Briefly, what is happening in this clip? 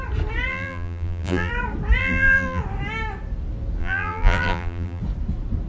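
A golden British Shorthair cat meowing in short calls that rise and fall in pitch, in three quick groups.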